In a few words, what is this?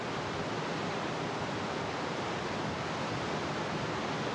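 spillway water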